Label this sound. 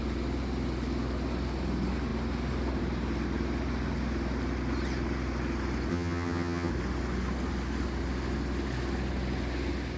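outboard motor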